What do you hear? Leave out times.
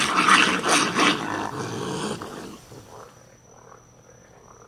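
A feral tomcat and a raccoon fighting.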